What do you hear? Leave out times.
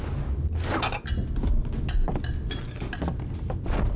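China teacups, saucers and a teapot clinking and rattling on a carried serving tray: a handful of separate clinks, two of them with a dull knock underneath.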